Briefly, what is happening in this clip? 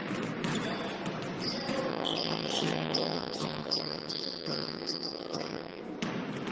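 Basketball game in play: a ball bouncing on the court with repeated sharp knocks, and sneakers squeaking in short high chirps, over players' voices.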